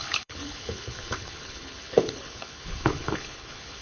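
Pieces of lamb leg frying in hot oil, sizzling, with a few light clicks of a utensil against the pot. The sound cuts out for a moment about half a second in and goes on more quietly.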